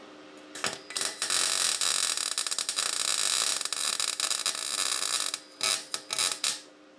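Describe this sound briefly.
Electric arc welding: tack welds being laid on the repaired exhaust pipe of a Polaris Sportsman XP 1000, a crackling hiss in bursts.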